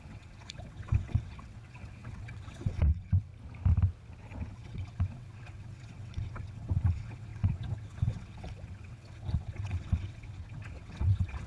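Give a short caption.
Water slapping and splashing against a kayak's bow as it moves through light chop, heard through the deck as irregular low thumps.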